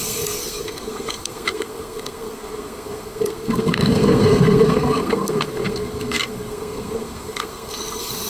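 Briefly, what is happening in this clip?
Scuba diver's regulator breathing underwater.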